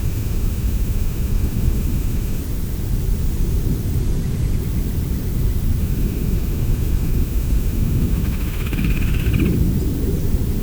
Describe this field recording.
More sounds of birds, insects and cars, heard at the entrance to Grass Lake Sanctuary. The mixture here of natural and human-made vehicle sounds became a theme on this visit to GLS. The closeness of the everyday mechanical world highlights the need to preserve nature sanctuaries like GLS. WLD, phonography, Grass Lake Sanctuary